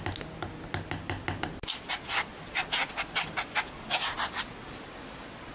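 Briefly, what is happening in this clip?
A metal spoon working thick paste in a steel bowl.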